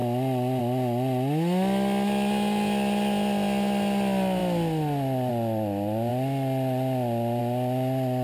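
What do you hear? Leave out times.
Gas chainsaw cutting into a standing tree trunk. The engine runs at high revs, its pitch sagging and recovering again and again as the chain bogs in the wood.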